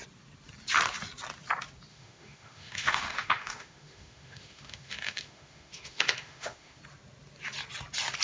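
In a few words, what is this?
book pages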